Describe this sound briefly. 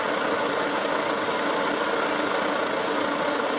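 1930s Primus 96 paraffin pressure stove burning under pump pressure: the burner's steady roar.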